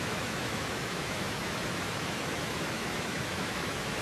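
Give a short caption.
Water pouring over a low weir and rushing through rocky rapids: a steady, unbroken rush.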